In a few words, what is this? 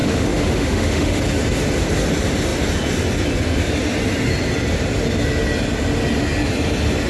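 freight train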